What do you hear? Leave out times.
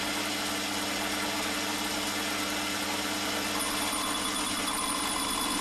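Holzmann ED 750 FDQ bench lathe running steadily.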